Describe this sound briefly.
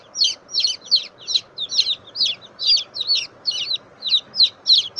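Baby chicks peeping.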